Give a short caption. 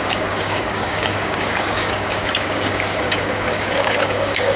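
Eating sounds.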